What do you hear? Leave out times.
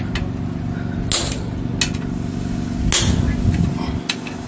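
Hammer striking a red-hot steel knife tang on a metal block.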